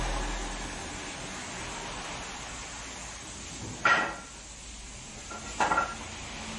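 Two sharp metallic clinks about a second and a half apart: one loud single strike, then a quick double or triple clink, both briefly ringing. A low steady hum runs underneath.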